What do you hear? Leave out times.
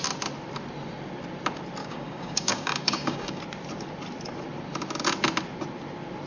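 Plastic cable ties and ink tubes being handled inside an HP OfficeJet 6000 printer: a few short bursts of clicking and rattling.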